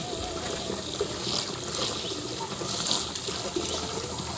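Water pouring steadily from a hose into a plastic backpack sprayer tank, splashing into the foaming water already inside as the tank fills.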